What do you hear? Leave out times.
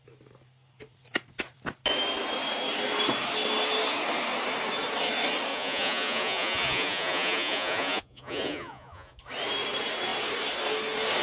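Scattered clicks and knocks of a Shark VacMop being unpacked and its cleaner bottle opened.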